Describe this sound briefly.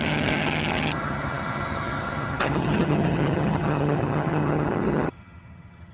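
M1 Abrams tank 120 mm main guns firing.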